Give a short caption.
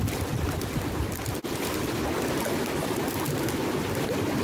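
Steady rush of a fast-flowing river with wind on the microphone.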